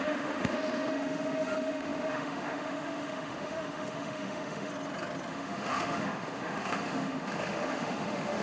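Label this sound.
truck engine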